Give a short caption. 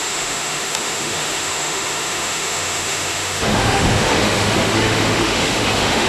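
A steady high-pitched insect drone over a faint hiss.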